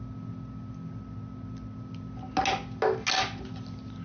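Small metal scissors clicking and clinking a few times in quick succession about two and a half seconds in as they are handled and set down on a wooden table, over a faint steady room hum.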